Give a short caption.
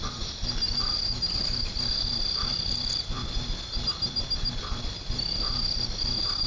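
Night insects chirring.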